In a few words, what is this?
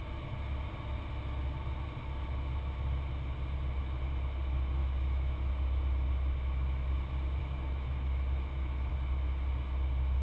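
airplane engine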